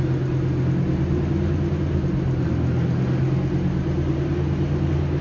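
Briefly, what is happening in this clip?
Scania K250 UB city bus's five-cylinder engine running while the bus drives, heard from inside the passenger cabin. It is a steady drone whose pitch rises and falls with engine speed.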